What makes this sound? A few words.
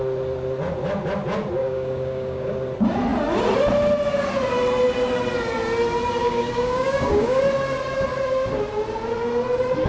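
race car engine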